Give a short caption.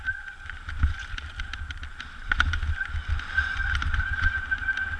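Mountain bike running down a rocky trail, heard from a camera mounted on the rider: wind buffets the microphone, and the tyres and frame clatter over loose stones with many short knocks. A steady high buzz fades in and out.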